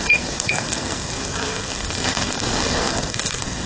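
Pork sizzling on a grill grate over an open flame, a faint steady hiss with scattered small pops. Two brief metallic clinks come near the start.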